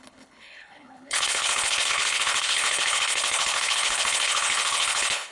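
High-voltage sparks snapping in a rapid, even series from a homemade electric mouse trap driven by a DIY pulse transformer of over 120,000 V. The loud crackling starts suddenly about a second in, lasts about four seconds and then stops.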